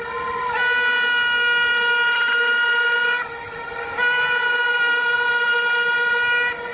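Handheld party horn blown close by in long, loud, steady blasts of about two and a half seconds each, with brief softer dips between them.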